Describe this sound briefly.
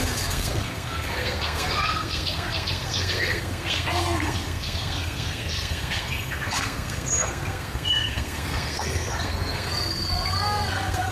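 Birds chirping and calling now and then in short notes over a steady low background hum.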